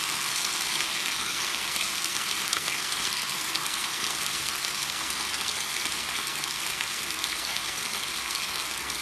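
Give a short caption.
Teriyaki sauce with chicken and vegetables sizzling steadily in a hot electric pan, with a few light clicks of metal tongs as pieces are lifted out.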